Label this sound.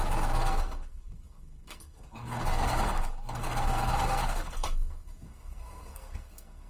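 sewing machine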